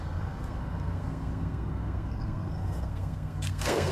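A cast net's weighted edge slapping down onto the water near the end: one brief, loud splash. A low, steady rumble sits underneath throughout.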